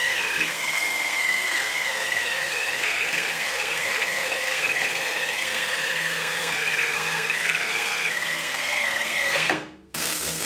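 Dremel VERSA cordless power scrubber whirring as it spins a green scouring pad over a wet bamboo cutting board, a steady whine that wavers slightly in pitch. It stops about nine and a half seconds in, and water then sprays onto the board as it is rinsed.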